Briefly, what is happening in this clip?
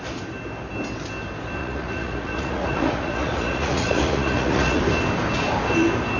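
GE U23B diesel locomotive sounding its horn for the grade crossing in the long-long-short-long pattern.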